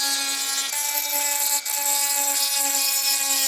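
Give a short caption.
Handheld rotary tool with a small bit grinding on a sheet-metal lantern body.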